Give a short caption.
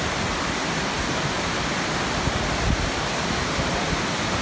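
Steady hiss of rushing water from a rocky stream and waterfall, even and unbroken.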